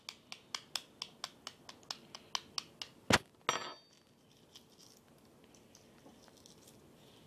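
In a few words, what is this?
eggshell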